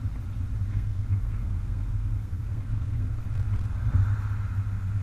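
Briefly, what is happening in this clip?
BMW 420 convertible driving with the top down.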